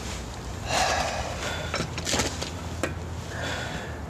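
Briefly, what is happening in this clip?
Metal lug wrench clicking and clanking against a car wheel's lug nuts as they are turned by hand.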